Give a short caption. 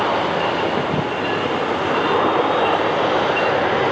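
Jet airliner engines running, a steady rushing noise that swells slightly toward the later part.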